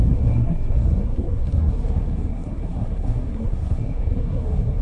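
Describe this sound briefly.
Bus engine and road rumble heard from inside the cabin, as the bus pulls away from a stop and picks up speed.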